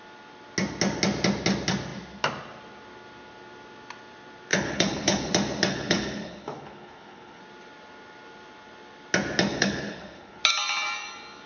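Ball-pein hammer tapping a freshly tacked sheet-steel patch panel down into a car fender so it lines up: three quick runs of light blows, about eight, eight and four strikes, then one sharper clang. Near the end a MIG welder crackles briefly as a tack is put in.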